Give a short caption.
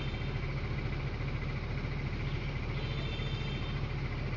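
Weichai WP6.220E50 six-cylinder diesel engine of a Yutong ZK6876H5Y coach running steadily with a low drone.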